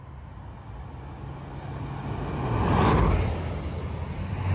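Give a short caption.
A road vehicle passing close by.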